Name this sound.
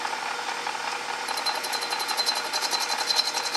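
lathe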